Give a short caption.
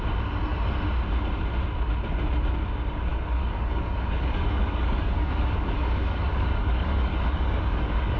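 Motorcycle riding on the road.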